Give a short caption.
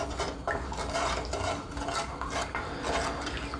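A wooden spoon stirring heavy cream and melted butter in a frying pan, scraping repeatedly and unevenly across the bottom of the pan.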